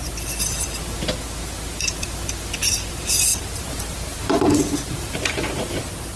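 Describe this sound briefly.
Light clicks and knocks of a knife-sharpening jig's metal rod and wooden end blocks being handled and fitted together, with brief high metallic scraping from the rod's thread in between.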